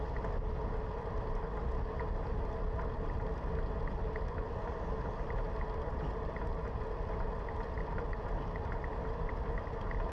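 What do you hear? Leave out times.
Bicycle rolling steadily along an asphalt path, picked up by a GoPro Hero 3 mounted on the handlebars: an even, unchanging rumble of tyres on the road and air rushing past, with a steady hum running through it.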